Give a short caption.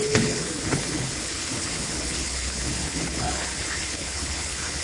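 Pieces of white fish searing in hot oil in a non-stick frying pan: a steady sizzle.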